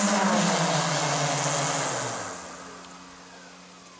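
Propulsion motor of a small vertical-landing flying vehicle spooling down after touchdown: a loud pitched drone falls steadily in pitch and fades out over about two and a half seconds, leaving a faint low hum.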